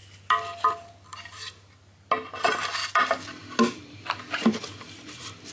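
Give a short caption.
Metal parts knocking and clinking as a timing cover is fitted onto an LS V8 engine block and a centering tool is pushed onto the crankshaft snout.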